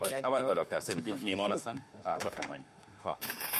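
Plates and cutlery clinking as dishes are handled and set out on a table, with a sharper clink near the end; men's voices talk over it.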